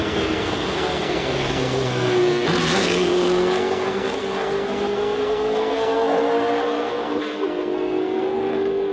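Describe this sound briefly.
Racing car engines at high revs, pitch climbing and dropping back at each gear change.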